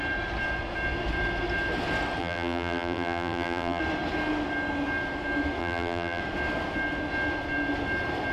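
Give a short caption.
Norfolk Southern intermodal freight train's container cars rolling past at speed: a steady loud rumble with wheel clicks over the rail. A thin, steady high-pitched ring sounds throughout.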